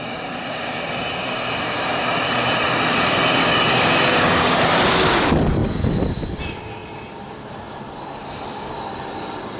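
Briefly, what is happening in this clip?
Motor vehicles passing close by on a road, one after another.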